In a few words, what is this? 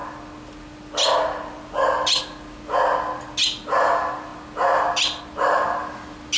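animal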